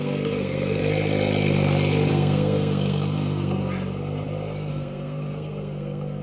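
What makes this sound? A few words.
car engine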